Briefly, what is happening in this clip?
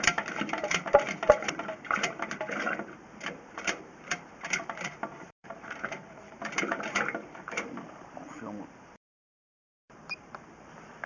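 Dense, irregular mechanical clicking and rattling.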